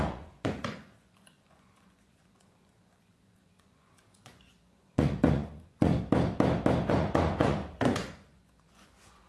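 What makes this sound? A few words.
hammer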